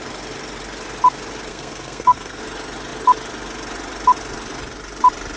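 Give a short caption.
Countdown timer beeps.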